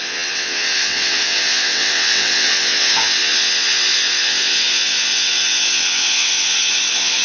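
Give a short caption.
15-inch-gauge steam locomotive 'John of Gaunt' pulling away with steam hissing from low at the front of the engine, typical of open cylinder drain cocks.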